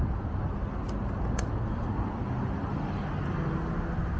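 Steady low outdoor rumble of distant road traffic, with two brief faint clicks about a second and one and a half seconds in.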